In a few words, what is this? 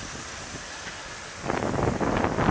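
microphone noise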